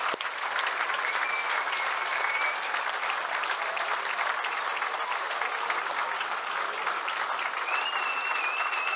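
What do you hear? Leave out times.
Large crowd applauding: many hands clapping steadily and without a break.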